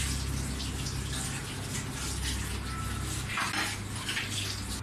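Cooking oil being poured into a non-stick karahi on a gas stove, over a steady hiss, with a sharp metallic clank of pan or bottle a little under three and a half seconds in.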